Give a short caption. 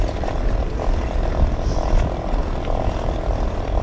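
Bicycle ride along an asphalt path: steady wind buffeting on the microphone over the low rumble of the tyres rolling, wavering a little in level.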